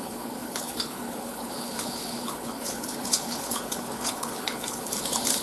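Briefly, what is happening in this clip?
Metal spoon clicking and scraping lightly against a glass bowl and a red bowl as sticky grated yam is scooped and ladled, a scatter of small clicks over a faint steady hum.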